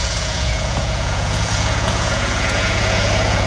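A motor running steadily with a low, even hum that grows a little louder about three seconds in.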